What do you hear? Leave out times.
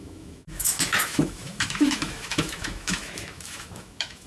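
Water running from a tap into a stainless-steel bathroom sink as hands are washed under the stream.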